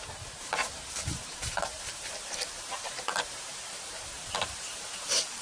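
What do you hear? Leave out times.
Broth with pork-stuffed snails simmering in an aluminium pot: irregular small pops and clicks as bubbles burst against the shells.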